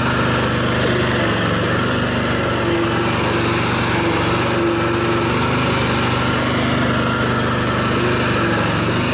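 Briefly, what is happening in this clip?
Riding lawn mower's small gasoline engine running steadily as it drives over rough ground.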